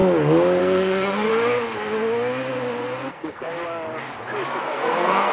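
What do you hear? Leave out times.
Rally car engines at full throttle in several separate passes, the pitch climbing and dropping sharply with upshifts and lifts off the throttle, along with tyre noise on snow. The first pass is a Subaru Impreza STI rally car.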